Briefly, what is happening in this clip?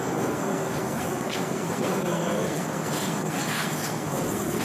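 Crickets chirping steadily in the background, with a few faint taps and clicks here and there.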